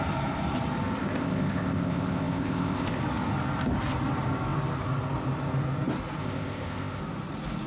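Steady low engine drone, like a motor idling, with a single sharp knock about three and a half seconds in and a lighter click a couple of seconds later.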